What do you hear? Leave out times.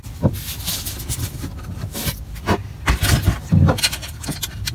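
Scattered clicks, taps and rubbing from hands and a screwdriver handling the wires and push-on connectors at a Secop DC compressor control module, over a steady low hum.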